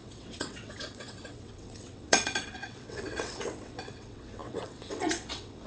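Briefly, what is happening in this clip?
Metal forks and spoons clinking and scraping on ceramic plates during a meal, with scattered light clinks.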